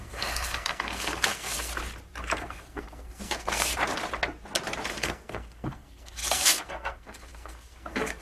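Sheets of paper rustling and shuffling in bursts as documents are handled, over a low steady hum.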